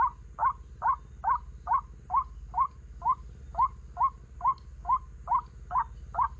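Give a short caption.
White-breasted waterhen (ruak-ruak) call played through a homemade horn loudspeaker as a lure.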